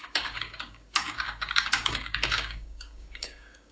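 Typing on a computer keyboard: a quick run of key presses lasting about three seconds, then stopping.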